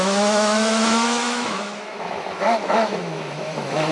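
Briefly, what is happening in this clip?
Peugeot-Cosworth rally car's 2.5 V6 Ford Cosworth engine revving hard at full attack on gravel stages.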